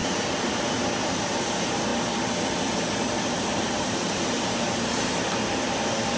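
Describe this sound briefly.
Steady whir of a running fan, an even hiss over a low hum that holds at one level throughout.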